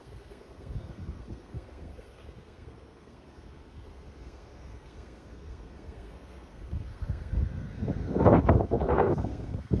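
Wind buffeting the phone's microphone: a low, rough rumble that grows into stronger gusts over the last couple of seconds.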